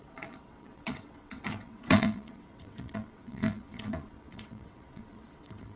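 Plastic clicks and taps of a toilet seat's hinge bracket and plastic bolt being fitted and snapped into place on a porcelain bowl: a string of short, scattered clicks, with one sharper knock a little over one and a half seconds in.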